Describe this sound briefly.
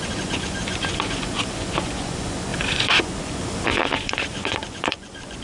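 Handling noise: scattered clicks and short rustles of paper being moved close to the microphone.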